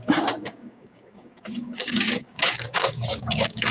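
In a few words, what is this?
handling noise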